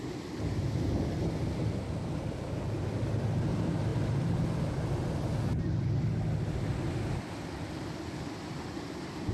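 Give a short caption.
Fast-flowing stream water rushing and churning in a steady, even rush.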